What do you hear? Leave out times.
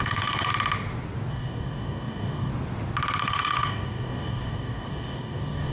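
A woodpecker drumming on a dead snag.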